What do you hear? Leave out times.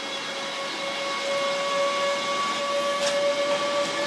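A DB class 425 electric multiple unit pulling away from the platform. Its electric traction gives a whine of several tones that slowly rise in pitch in steps as the train gathers speed, growing louder over the rolling noise of the wheels on the rails.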